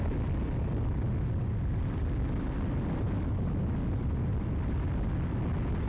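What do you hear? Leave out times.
Motorcycle engine running under way, heard from an onboard camera.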